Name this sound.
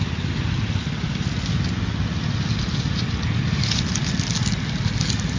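dry leaves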